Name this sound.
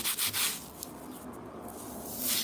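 rag scrubbing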